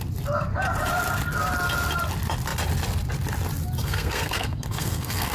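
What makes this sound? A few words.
rooster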